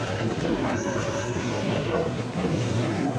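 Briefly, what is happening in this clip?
Bumper car ride running: a steady, loud din of the electric cars rolling across the arena floor, with faint voices mixed in.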